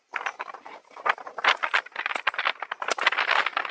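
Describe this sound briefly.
Bicycles rolling along a street, with rapid, irregular clicking and rattling and little wind noise.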